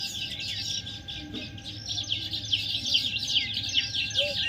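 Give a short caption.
Birds calling.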